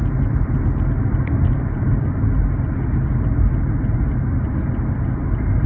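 Steady road and engine noise of a car driving at cruising speed, heard from inside its cabin: a low, even rumble.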